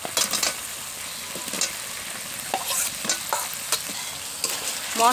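A spatula stirring and knocking in a pan as fried potatoes are turned into sizzling spice paste, with a dozen or so sharp clicks over a faint frying hiss.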